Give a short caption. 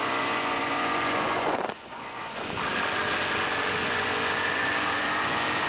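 Honda CT110 postie bike's small single-cylinder four-stroke engine running under way, the revs climbing and falling.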